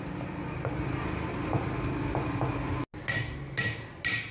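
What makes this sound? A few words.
cleaver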